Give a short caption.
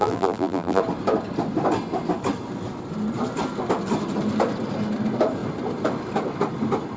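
Passenger coaches of an arriving train rolling past, wheels clacking over rail joints under a steady rumble, with a few brief squeals from the wheels.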